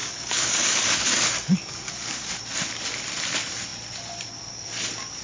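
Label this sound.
rustling undergrowth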